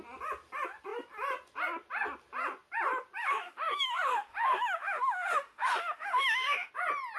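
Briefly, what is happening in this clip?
Newborn puppies whimpering and squealing as they crawl: high, wavering cries that rise and fall.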